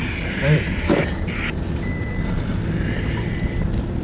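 Pickup truck cabin noise while driving: steady engine and tyre rumble, with a thin high whine coming and going and a sharp click about a second in.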